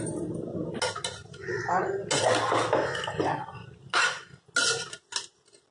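A perforated steel ladle scraping and knocking against the inside of an aluminium pressure cooker as cooked rice is stirred together with the brinjal masala, in irregular clanks and scrapes that stop shortly before the end.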